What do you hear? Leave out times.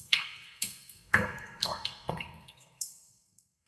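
Water droplets dripping into a pool in a cave.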